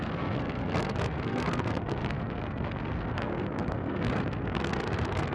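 Wind buffeting the microphone of a moving car, in short gusts over steady road and engine noise.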